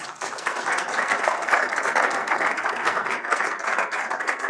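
Audience applauding: many hands clapping together, starting abruptly.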